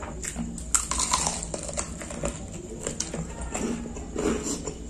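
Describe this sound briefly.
Eating sounds of fried chicken coated in spicy sauce being bitten and chewed, with short mouth clicks and smacks throughout.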